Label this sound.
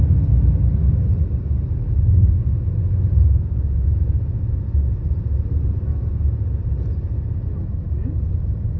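bus engine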